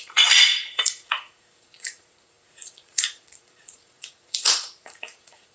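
Scattered metal clicks and clinks as the threaded body of a tractor's mechanical three-point link is spun by hand, running its rod ends in toward full retraction. The threads still carry paint. The sharpest clink comes about half a second in, another near the end.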